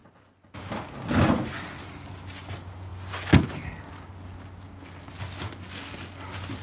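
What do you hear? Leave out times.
Heavy ash firewood rounds being handled and stacked.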